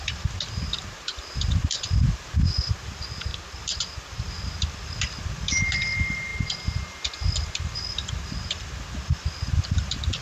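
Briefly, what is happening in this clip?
Computer keyboard being typed on: irregular clicking keystrokes with low thuds, at an uneven, hunt-and-peck pace.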